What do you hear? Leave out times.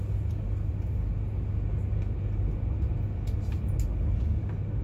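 Steady low rumble of an Avanti West Coast intercity train running along the track, heard from inside the carriage, with scattered faint clicks.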